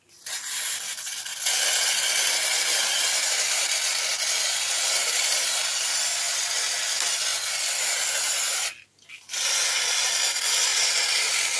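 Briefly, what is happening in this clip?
Aerosol can of paint stripper spraying.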